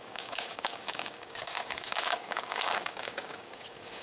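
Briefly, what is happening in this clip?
Foil trading-card booster pack crinkling and tearing as it is opened by hand.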